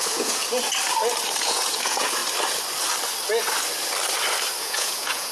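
Macaques giving short, soft squeaky calls several times, some rising and some falling, with light clicks and leaf rustles in between.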